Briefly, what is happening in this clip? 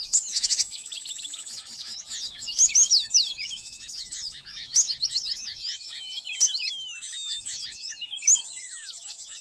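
Cinereous tits (gelatik batu) calling and chirping over each other as a bird-lure recording.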